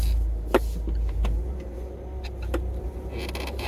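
Inside a car's cabin: a low, steady engine and road rumble as the car drives slowly, with a few scattered light clicks.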